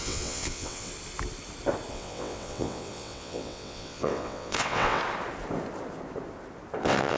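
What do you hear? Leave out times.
Consumer bombette firework tube (Albert "Glamour Shots", pink) firing.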